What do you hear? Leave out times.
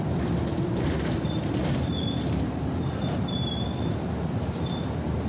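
Inside a moving city bus: a steady low rumble of engine and road noise, with scattered rattles and clicks.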